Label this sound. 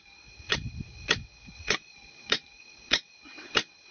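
hammer and chisel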